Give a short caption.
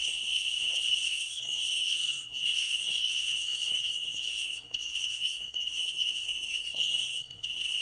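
800-shot Ultimate Screamer whistle cake firing a rapid stream of whistling shots.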